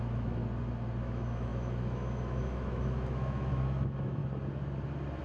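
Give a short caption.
Heavily loaded old Mitsubishi L300 pickup's engine running while driving, heard from inside the cab.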